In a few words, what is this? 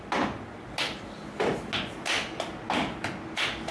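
hand clap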